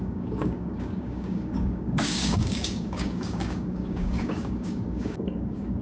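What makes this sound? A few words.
water tap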